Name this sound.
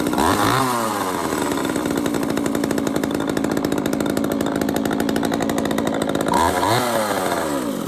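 chainsaw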